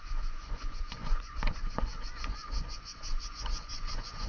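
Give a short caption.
Wind rumbling on the microphone of a moving bicycle, with cicadas singing in a fast, pulsing high buzz and a few sharp clicks.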